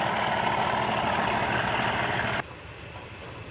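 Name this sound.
diesel locomotive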